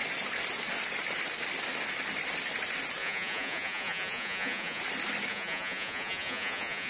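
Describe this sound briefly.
Hailstorm: hailstones and rain coming down steadily onto pavement, a dense, even hiss with no letup.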